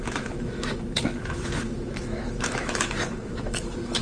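Close-miked chewing of a mouthful of bagel burger: faint, irregular mouth clicks and smacks, several a second.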